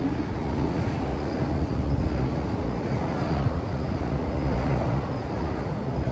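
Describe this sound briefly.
A Vande Bharat Express electric trainset passing at speed.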